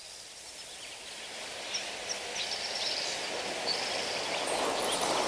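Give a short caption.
Ocean waves rushing, fading in and growing steadily louder.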